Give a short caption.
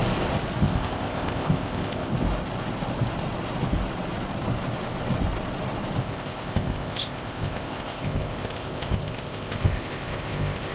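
Heavy rain pounding steadily on a car's roof and windshield, heard from inside the car, with a few sharp ticks of drops.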